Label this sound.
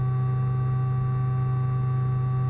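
aircraft engine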